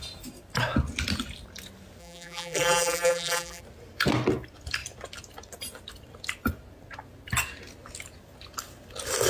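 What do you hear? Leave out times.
Close-miked eating of beef bone marrow: wet chewing and sucking sounds, with irregular clicks from a metal spoon scraping inside the bones and tapping the bowl.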